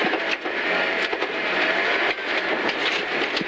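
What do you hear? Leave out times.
Inside a Volvo rally car on a gravel stage: the engine running hard, its pitch rising and falling, with brief dips for lifts and gear changes, over a steady din of gravel and road noise through the shell.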